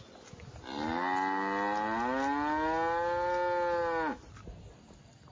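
A calf mooing: one long, loud call of about three and a half seconds that rises in pitch at the start, then holds steady and stops abruptly.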